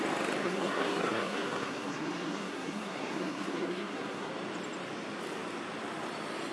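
Steady outdoor background noise: a continuous, even rumble of distant road traffic with no distinct events.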